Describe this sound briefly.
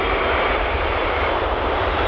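Jet engine noise from a Boeing 777-300ER's twin GE90-115B engines as the airliner touches down and rolls along the runway: a loud, steady rush with a deep rumble and a faint high whine on top.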